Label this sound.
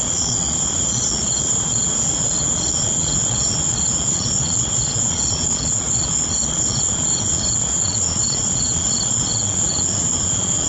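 cricket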